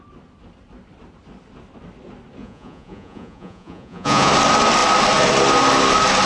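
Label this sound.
train whistle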